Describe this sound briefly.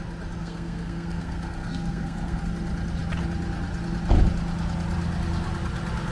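A parked vehicle's engine idling steadily.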